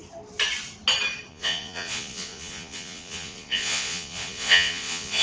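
Cutlery and dishes clinking during a meal: a string of short, sharp clinks, several of them ringing briefly.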